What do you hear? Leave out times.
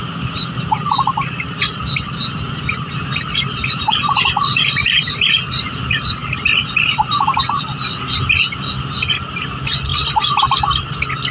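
Outdoor bird and insect chorus: many small birds chirping over a steady, high-pitched insect drone.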